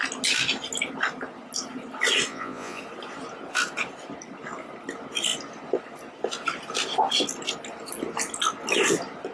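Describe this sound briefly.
Close-up wet eating sounds of fruit jelly: a spoon scraping in a thin plastic cup, jelly squishing and being sucked off the spoon, and chewing, heard as scattered sharp wet clicks and smacks.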